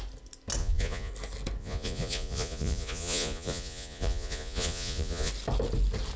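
Clear plastic shrink wrap being torn off a sealed cardboard trading-card box and crumpled in the hand: an irregular run of crackling tears and crinkles that starts about half a second in.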